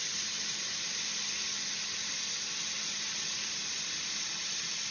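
DigiCut CNC cutting machine's torch cutting through steel plate: a loud, steady hiss, with a faint steady hum underneath.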